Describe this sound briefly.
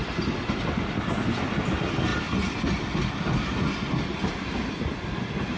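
Pakistan Railways passenger coaches rolling past close by, the wheels clattering over rail joints over a steady rumble.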